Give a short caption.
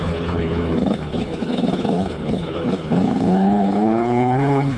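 Two-stroke dirt bike engine revving up and falling off again and again as the throttle opens and closes on a trail ride.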